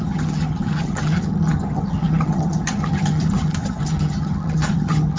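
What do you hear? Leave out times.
Backyard chickens clucking.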